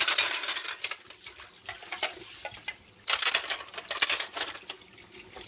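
Tap water splashing over dishes in a stainless steel sink, with ceramic bowls and plates clinking as they are rinsed and moved. The water is loudest in the first second and again from about three to four and a half seconds in.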